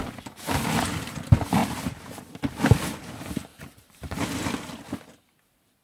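A cardboard toy box being pulled out of a heap of gold-coloured coins, the coins clattering and sliding with many small clicks while hands rub and tap the box. It stops about five and a half seconds in.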